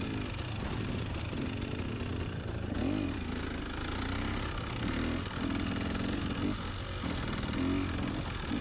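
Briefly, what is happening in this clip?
Two-stroke KTM dirt bike engine revving and falling back over and over as the throttle is worked on the trail, with several quick rises in pitch.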